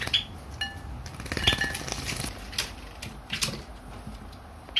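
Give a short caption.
Java sparrows bathing in shallow dishes of water: wings fluttering and splashing, with short high chirps scattered throughout.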